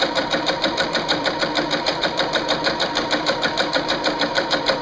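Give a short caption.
Domestic sewing machine stitching through layered quilting cotton, its needle pulsing rapidly and speeding up as it starts.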